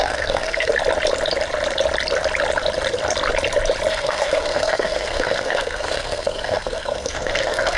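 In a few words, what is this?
water stream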